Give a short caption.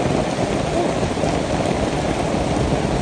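Steady rain falling on grass, puddles and the tree leaves overhead: an even, unbroken hiss.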